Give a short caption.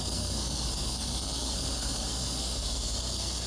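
Steady insect chorus, an even high hiss.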